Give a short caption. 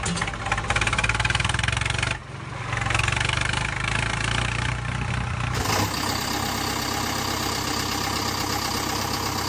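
A run of vehicle engine sounds, one after another, with an engine rising in pitch as it revs.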